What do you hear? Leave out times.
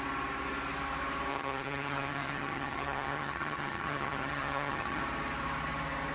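Dewatering vibrating screen and the surrounding sand-washing plant machinery running.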